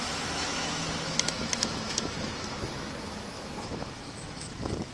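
Wind rushing over a bike-mounted camera's microphone while cycling, with road rumble and a few short sharp clicks between about one and two seconds in.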